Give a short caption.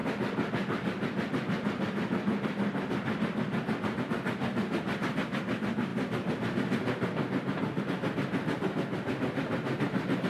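Ivatt 2-6-2T tank steam locomotive's two-cylinder exhaust beating in a quick, even rhythm, heard close behind the engine as it hauls its train. It is working hard under load, climbing a bank.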